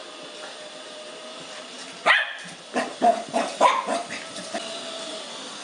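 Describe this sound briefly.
Ecovacs Deebot robot vacuum running steadily on carpet.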